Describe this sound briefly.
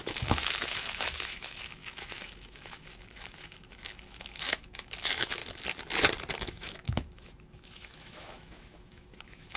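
Trading card pack wrappers crinkling and tearing open as they are handled, in repeated bouts with short lulls between, and cards handled with a few light knocks against the table.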